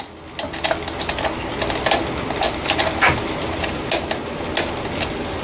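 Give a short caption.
Plastic clicks and taps from the air filter housing cover on a small Briggs & Stratton engine as it is unclipped and pried off.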